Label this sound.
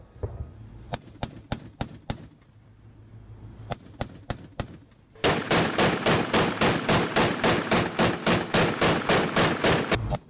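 automatic cannon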